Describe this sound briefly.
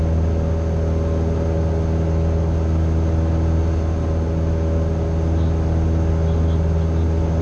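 Cessna 172's piston engine and propeller running steadily at high power in a go-around climb: a loud, even drone with a deep hum.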